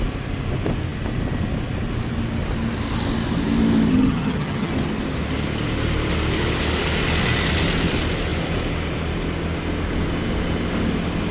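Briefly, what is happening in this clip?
Motor scooter running on the move, its engine note under a steady rush of riding wind and road noise.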